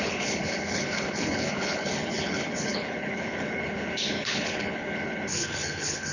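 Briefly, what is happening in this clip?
Wooden rolling pin rolling out a stuffed paratha on a floured board: a steady soft rubbing with a few short knocks of the pin against the board.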